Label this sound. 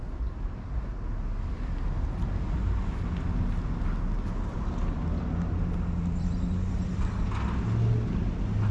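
car engine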